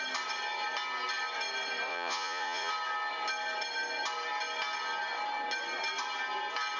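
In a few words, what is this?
church bell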